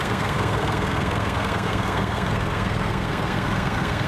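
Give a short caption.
Massey Ferguson tractor's diesel engine idling steadily up close, with a low, even diesel knock.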